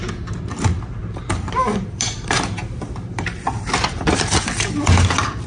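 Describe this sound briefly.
Keys jangling on a ring and clicking in the lock of a small metal mailbox, its little door rattling open.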